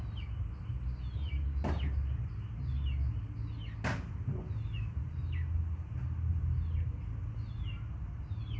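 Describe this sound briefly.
Steady low hum of a pedestal electric fan running.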